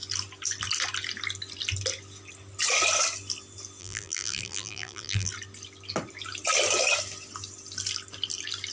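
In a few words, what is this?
pouring water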